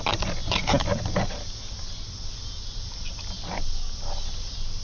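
Steady high-pitched insect chorus, with a few sharp clicks and knocks in the first second and a half and fainter ones later.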